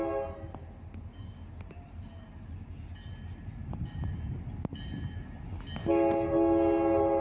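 Air horn of an approaching EMD Geep diesel locomotive sounding a chord of several tones: one blast about a second long at the start, then a long blast starting near the end. Between the blasts, the locomotive's engine and wheels rumble, growing louder as it comes closer.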